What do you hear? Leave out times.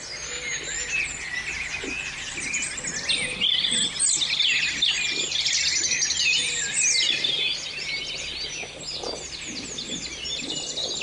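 A dense chorus of many birds chirping and singing at once, short calls and trills overlapping throughout, over a faint steady low hum.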